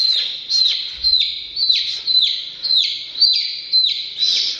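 Domestic chick peeping loudly and over and over, about two calls a second, each call falling in pitch. It is a chick's distress call while it is held up close to a cat.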